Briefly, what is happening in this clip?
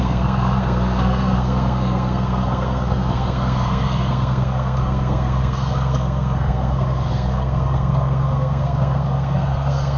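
Heavy diesel engine of earthmoving equipment running steadily.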